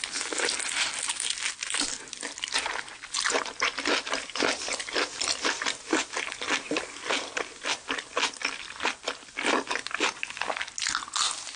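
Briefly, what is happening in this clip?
A person biting and chewing raw striped mullet close to the microphone.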